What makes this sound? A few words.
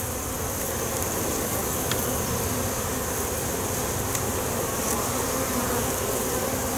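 honey bees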